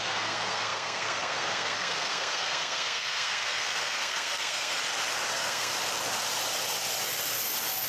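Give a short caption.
Twin-engine turboprop airliner at full power on the runway.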